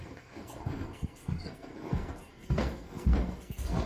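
Footsteps going down a flight of stairs, a run of dull thuds about two a second, the heaviest a little over three seconds in.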